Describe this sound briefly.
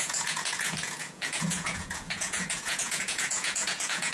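Aerosol spray can of Plasti Dip Glossifier being shaken.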